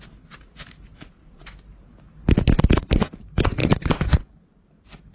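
Crunching of wet, granular snow under a gentoo penguin's feet right beside the microphone: scattered soft steps at first, then two quick bursts of crisp crackling as the penguin reaches the camera.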